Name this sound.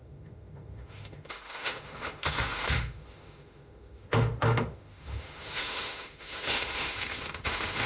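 kitchen sounds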